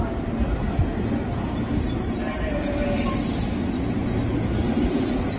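JR West 221 series electric train pulling in along the platform: a steady low rumble of its wheels and running gear on the rails.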